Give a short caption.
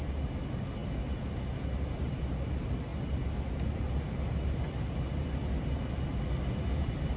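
Heavy lorry loaded with about 27.5 tonnes of bricks rolling downhill: a steady low drone of engine and road noise that holds even throughout.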